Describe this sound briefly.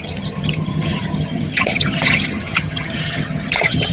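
Water trickling and sloshing as a fine-mesh fishing net is gathered by hand in shallow water, with three sharp clicks.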